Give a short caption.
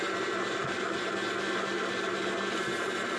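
Small electric motor of an egg-spinning decorating toy whirring steadily as it turns an egg against felt-tip markers to draw stripes on the shell.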